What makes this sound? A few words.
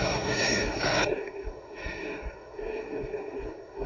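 rustling and birds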